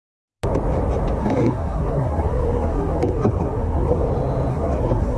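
A loud, steady low rumble that starts abruptly about half a second in, with a few light clicks and taps from a screwdriver working a ground connection at the cab floor.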